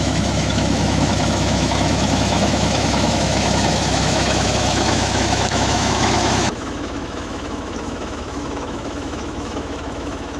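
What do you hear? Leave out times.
Al-Ghazi tractor engine running steadily as it drives a front-mounted reaper through standing wheat, growing steadily louder as it comes closer.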